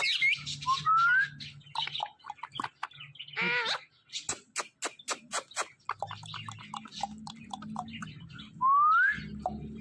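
Indian ringneck parakeet whistling and calling: several short rising whistles, one harsh call about three seconds in, and runs of quick sharp clicks in between.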